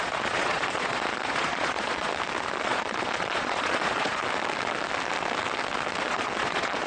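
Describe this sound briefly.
Heavy downpour: steady dense rain pattering on hard ground and surfaces.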